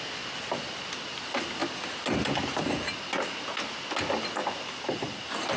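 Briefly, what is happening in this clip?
Irregular knocks and clunks of a metal-framed solar panel being turned over and set down on wooden roof-rack boards, with lighter clicks of handling between them.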